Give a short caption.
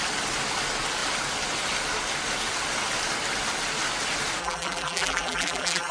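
Steady rain falling, an even unbroken hiss that does not change.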